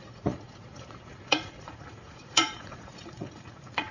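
Wooden spoon stirring chicken feet in a pot of boiling adobo liquid, knocking against the metal pot several times so that it rings briefly, over a faint steady bubbling.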